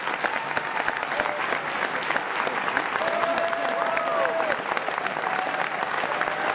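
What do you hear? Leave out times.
Audience applause, a dense, steady clapping that runs on for the whole stretch.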